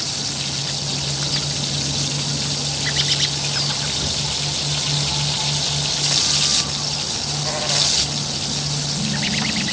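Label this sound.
frying oil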